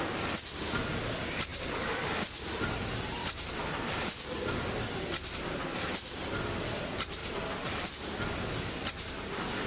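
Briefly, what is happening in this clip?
Steam pumping engine running.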